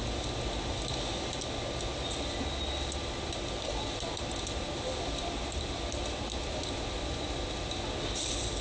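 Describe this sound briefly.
Rubber bands being stretched and snapped around a phone to clamp its refitted screen: scattered small clicks and snaps.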